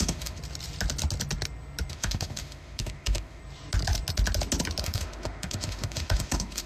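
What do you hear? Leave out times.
Typing on a computer keyboard.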